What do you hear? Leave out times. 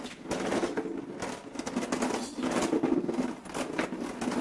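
Indistinct, muffled voices and a toddler's babble, with repeated knocks and clatters throughout.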